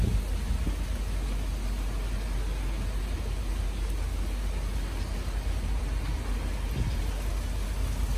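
Wind buffeting the microphone: a steady low rumble that swells unevenly, with a stronger gust near the end.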